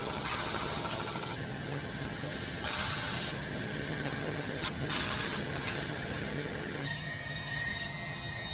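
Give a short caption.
Shoe-repair workshop machinery.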